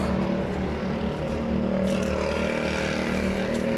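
A vehicle engine running steadily, a low even hum, with hiss rising in the background about two seconds in.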